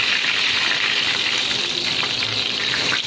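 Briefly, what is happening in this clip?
Dorado (mahi-mahi) fish steaks shallow-frying in hot oil in a pan, a steady, even sizzle.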